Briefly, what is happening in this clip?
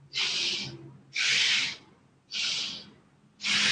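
Bhastrika (bellows breath) pranayama.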